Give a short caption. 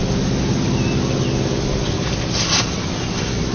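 Steady high-pitched insect chirring, over a low steady hum, with a couple of short clicks.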